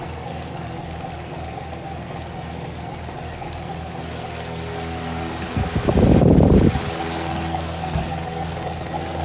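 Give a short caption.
1905 Westinghouse Pancake desk fan's electric motor humming steadily with its blades turning.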